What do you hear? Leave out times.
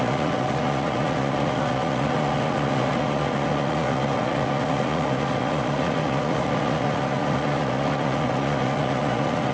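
GM TDH-5303 bus's two-stroke Detroit Diesel engine running steadily at an even pitch, with road noise, as if cruising at constant speed.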